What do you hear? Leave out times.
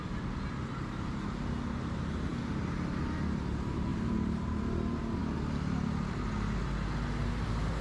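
Roadside traffic: motorcycles, tricycles and cars running along the road, with a steady engine rumble.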